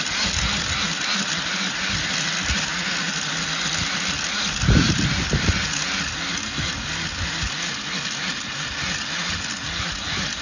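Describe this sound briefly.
Corded electric tiller running steadily, its rotating tines churning dry soil.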